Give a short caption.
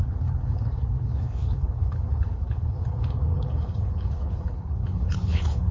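Raccoon crunching and chewing dry kibble: a run of small crisp crunches over a steady low rumble.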